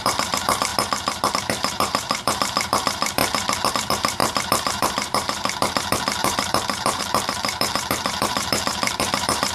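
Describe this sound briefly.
Stirlingkit R18 miniature Benz engine, a single-cylinder model gasoline engine, running steadily.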